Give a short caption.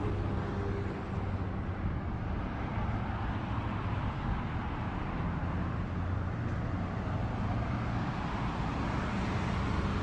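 Road traffic noise: a continuous rumble of vehicles on a busy highway, with several swells as vehicles pass.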